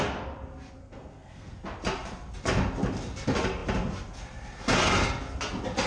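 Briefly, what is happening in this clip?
Empty 16-inch powder cans being handled and stacked among steel racks: a long, irregular run of clanks and knocks with a short ring after each, as the cans bang against one another and the rack.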